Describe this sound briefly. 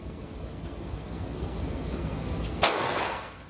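Sig Sauer P322 .22 LR pistol fired in slow, steady succession.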